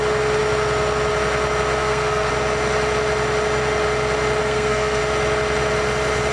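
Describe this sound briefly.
A 2005 Kenworth T300 bucket truck's Cummins ISC diesel engine runs steadily with its hydraulic pump driving the Hi-Ranger boom. A steady, even whine sits over the engine hum and does not change.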